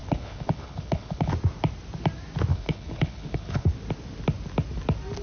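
Stylus tip tapping and clicking on a tablet's glass screen during handwriting: light, irregular clicks, about three or four a second.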